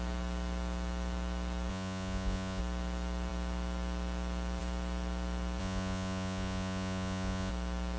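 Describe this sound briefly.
Steady electrical mains hum and buzz, a low drone with a stack of evenly spaced overtones over a faint hiss, never changing: the audio of a recording that captured no sound.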